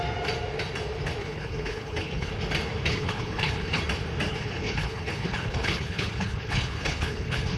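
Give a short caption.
A train rolling past.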